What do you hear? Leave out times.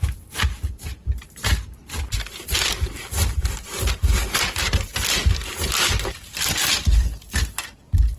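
Hands patting and pressing crumbly butter shortcrust dough flat on baking parchment: irregular soft thumps with the paper crinkling and rustling.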